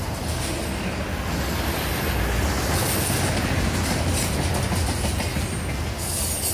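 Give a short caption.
Double-stack intermodal freight train of container-laden well cars rolling past: a steady rumble of steel wheels on rail, with brief high-pitched wheel squeals here and there.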